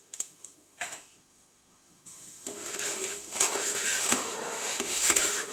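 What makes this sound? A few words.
sizzling oil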